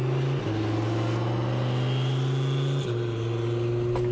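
Twin-turbo Ford Mustang Shelby GT350's 5.2-litre V8 pulling hard at full throttle, heard from inside the cabin. The engine note climbs steadily and drops twice on quick upshifts of the manual gearbox, about two-thirds of a second in and about three seconds in.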